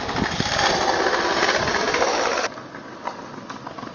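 Skateboard wheels rolling fast over concrete: a loud, dense rumble that stops abruptly about two and a half seconds in, leaving quieter rolling with light clicks.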